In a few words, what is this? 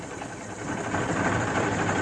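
engine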